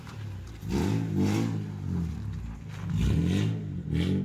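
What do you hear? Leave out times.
Ford AU Falcon's engine run loud, blipped in about seven short revs that rise and fall as the car creeps up a driveway, with crackling and scraping bursts on each rev.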